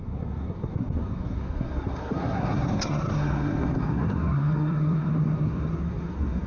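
A motor vehicle's low engine rumble with a steady low hum that grows louder in the middle and fades again, with wind on the microphone. One sharp click about two and a half seconds in.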